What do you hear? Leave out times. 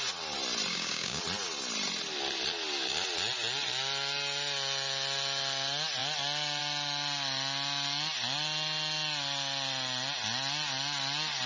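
Stihl MS 382 two-stroke chainsaw running at high revs while sawing through mahogany wood. The engine note dips sharply and climbs back again many times, as the chain digs in under load or the throttle eases between cuts.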